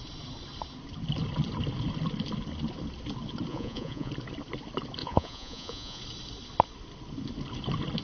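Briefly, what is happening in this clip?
Scuba divers breathing through regulators underwater.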